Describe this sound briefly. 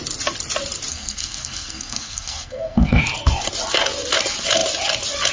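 Blending brush picking up ink from an ink pad and being buffed over a paper mask on cardstock: quiet, scratchy brushing and rustling.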